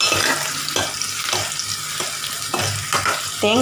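Chopped onions sizzling as they fry in oil in a pan, stirred with a steel spoon that taps and scrapes against the pan several times.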